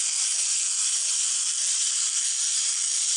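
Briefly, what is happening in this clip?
Clockwork gear train of a small plastic Chuck E. Cheese wind-up toy running as the toy walks.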